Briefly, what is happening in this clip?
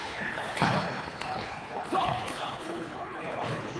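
Table tennis balls ticking off tables and paddles, an irregular scatter of short sharp pings from several tables in play in a large hall.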